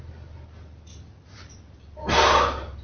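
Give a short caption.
A man's heavy breathing under exertion while lifting a dumbbell.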